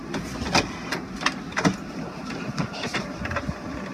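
HP all-in-one inkjet printer running a print job: a low whir with a string of irregular clicks and ticks.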